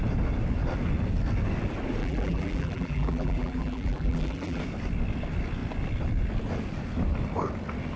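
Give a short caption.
Mountain bike ridden fast down a dirt forest trail: the tyres rumbling over dirt and roots, with the bike rattling and clicking over the bumps.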